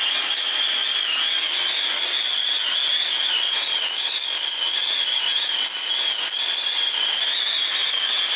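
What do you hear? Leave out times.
Taiwan-made cold pyro (cold spark fountain) burning: a steady hiss with a high, wavering whistle and scattered crackles as it throws a column of sparks.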